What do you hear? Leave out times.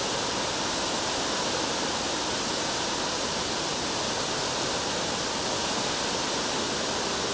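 Fell Beck's waterfall plunging down the main shaft into the cave chamber: a steady rushing hiss of falling water.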